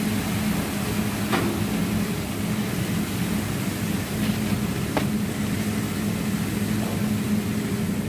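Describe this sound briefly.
Puffed-rice (muri) roasting machine running steadily: a motor-driven rotating drum hums and puffed rice pours out over a mesh sieve.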